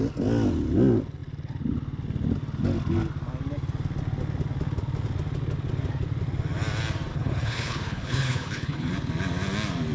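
Enduro dirt bike engine idling with a steady, rapid low putter. Other dirt bikes climbing the slope under throttle are heard revving, louder from about six and a half seconds in.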